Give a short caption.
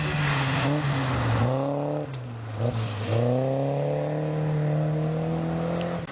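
Volvo rally cars on a gravel stage, one after another: each engine revs up hard and drops back with gear changes, over the hiss of gravel thrown up by the tyres.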